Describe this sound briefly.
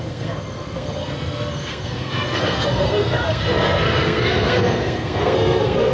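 A steady low rumble under men's voices. The rumble sounds like a distant engine.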